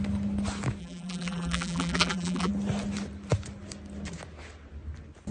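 Hands opening and handling a package: scattered small taps, clicks and rustles, over a steady low hum.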